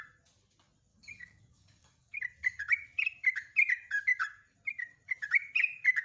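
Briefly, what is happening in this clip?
Yellow-vented bulbul singing: a long series of bubbling phrases, each a quick run of falling notes, with short pauses between them.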